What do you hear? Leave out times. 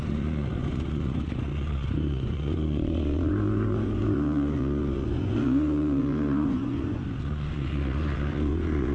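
Dirt bike engine revving hard as it is ridden over an enduro test course, its pitch climbing and falling over and over as the throttle opens and closes and the rider shifts gears.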